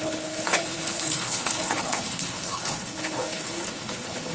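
Wingko cakes sizzling in margarine on a hot hinged double grill pan, with a few sharp clicks and taps as a plastic spatula nudges them around the pan.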